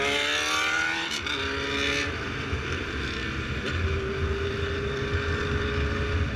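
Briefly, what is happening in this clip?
Motorcycle engines under way in a group ride, with wind noise over the bike-mounted camera.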